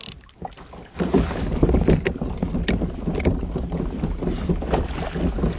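Wind buffeting the microphone and water sloshing against a kayak's hull, louder from about a second in, with a few sharp clicks and knocks.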